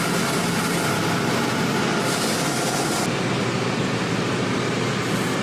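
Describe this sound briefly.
Boot-finishing machinery running: abrasive sanding belts and wheels grinding against a boot's sole and welt edge.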